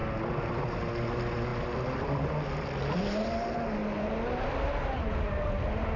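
Radio-controlled speedboat's electric motor whining at high speed over the hiss and splash of water rushing past the hull. The pitch wavers, and climbs about two and a half seconds in.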